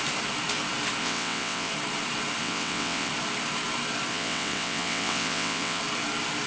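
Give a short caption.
Steady hiss with a faint hum from a cassette tape playing through a console stereo, with no recorded voices on this stretch of tape.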